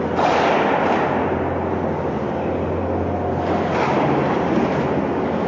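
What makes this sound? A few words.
thud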